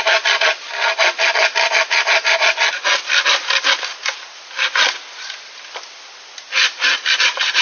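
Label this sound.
hand saw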